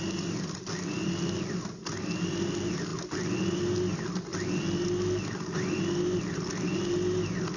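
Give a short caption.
Electric meat grinder/food chopper motor running on its meat-grinding setting, crushing ice in a glass bowl.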